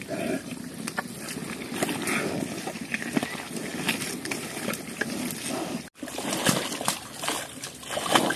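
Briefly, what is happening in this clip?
Pigs wallowing and splashing in shallow running water and mud, with irregular sloshes and splatters.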